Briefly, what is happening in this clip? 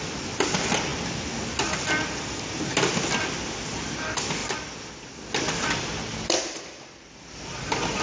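Automatic round-bottle labeling machine running.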